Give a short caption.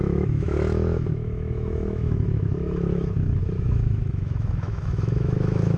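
Small dirt bike engine revving up and down over and over as the throttle is opened and closed.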